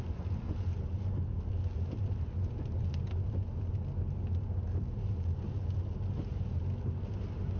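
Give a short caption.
Steady, loud low rumble of hurricane-force wind buffeting the microphone, mixed with the car's road noise as it drives through storm debris, with a few faint ticks.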